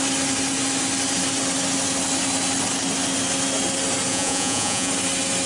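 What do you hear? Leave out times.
CNC stone-carving machine's spindle running, its small carving bit grinding a white stone statue under water coolant: a steady hum with a rough grinding hiss.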